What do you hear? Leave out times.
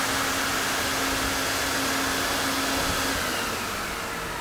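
Vacuum suction under a rug-washing table running steadily, pulling flood water down through a wet rug with a loud rushing noise.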